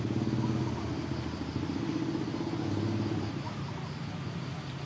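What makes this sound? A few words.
engine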